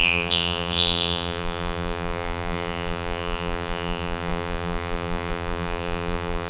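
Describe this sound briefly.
Forest ambience.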